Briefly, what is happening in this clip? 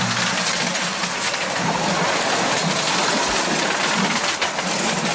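Miniature ground-level railway train running, heard from on board: a steady rumble with the wheels clicking over the rail joints.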